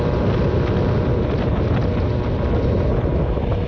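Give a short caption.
A vehicle driving at road speed: a steady engine note under heavy wind buffeting on the microphone.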